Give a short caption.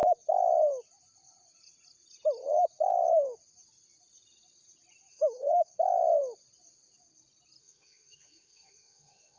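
Spotted dove cooing.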